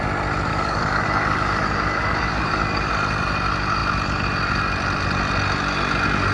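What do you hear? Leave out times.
Small engine of a motorized bicycle running steadily while the bike is ridden.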